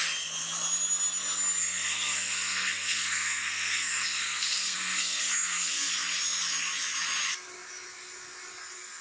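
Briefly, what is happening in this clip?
Electric disc sander running steadily against the wooden rifle stock.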